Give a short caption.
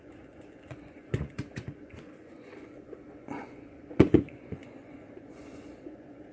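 Scattered small clicks and knocks as a hard plastic multimeter case is unscrewed and handled with a small screwdriver.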